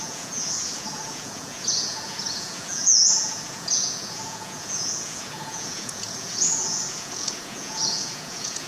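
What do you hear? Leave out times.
Forest ambience full of small birds chirping: many short, high, quick notes overlapping all the way through.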